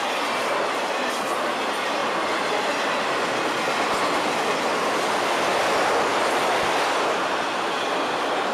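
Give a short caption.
Freight train cars rolling steadily past at close range: a loud, even rumble of steel wheels on the rails as hopper, double-stack container and autorack cars go by.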